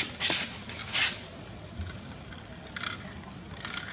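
Small bell on a puppy's collar jingling in short, irregular shakes as the puppy noses and mouths a plastic ball.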